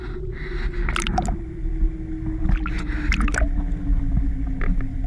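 Underwater and surface water sound: gurgling and splashing with several sharp knocks, over a long low hum that slowly falls in pitch.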